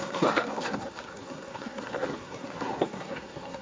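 Nissan Terrano II crawling slowly over loose rock: tyres crunching and stones clattering in irregular knocks, with the engine running low and steady underneath.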